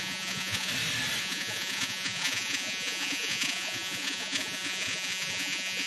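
Electric arc welding the circumferential seam of a pipe turning on a welding positioner, with sparks flying: a steady, even hiss at constant loudness.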